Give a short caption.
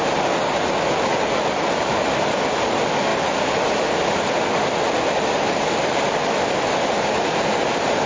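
Steady, loud rush of whitewater crashing over boulders in a mountain creek.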